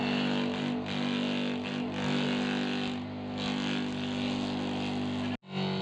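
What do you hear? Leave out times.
A small homemade forage chopper, driven by an electric water-pump motor, runs with a steady hum while green leaves and stems are fed in by hand and shredded.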